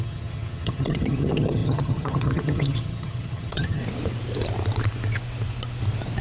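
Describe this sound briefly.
Clear plastic spoon rubbed, scraped and tapped on a foam microphone cover close to the mic: a run of crisp clicks and scratchy sliding strokes, some sweeping up or down in pitch.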